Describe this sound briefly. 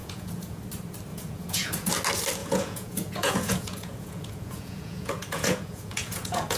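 A parrot's beak and feet tapping and clicking on a kitchen bench and the plastic bottles on it, in irregular taps and light scrapes, over a low steady hum.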